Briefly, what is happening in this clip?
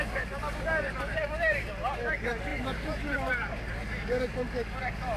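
Volvo BV 202 tracked vehicle's four-cylinder petrol engine running steadily at a low, even hum.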